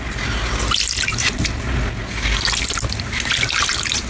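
Water-soaked, glitter-coated floral foam being squeezed and crushed by hand, crackling in short clusters while water drips and trickles out into a glass bowl.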